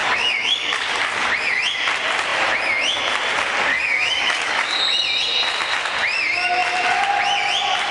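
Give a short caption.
Sports shoes squeaking on a wooden indoor court during handball play.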